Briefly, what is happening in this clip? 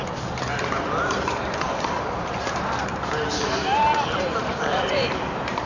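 Indistinct chatter of many voices, with frequent sharp pops of pickleball paddles hitting plastic balls, scattered irregularly and overlapping.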